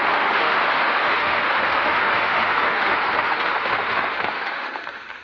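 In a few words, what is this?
applause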